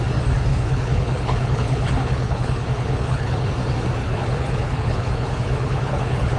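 Passenger train running, heard from on board: a steady rumble of the coaches on the track over a constant low drone, with a few faint ticks.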